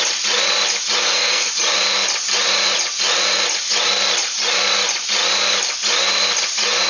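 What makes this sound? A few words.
paint sprayer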